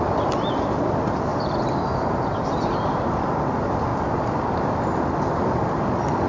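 Steady rushing outdoor noise, with a few faint bird chirps above it. A horse trotting on a soft sand arena surface, its hoofbeats muffled rather than sharp.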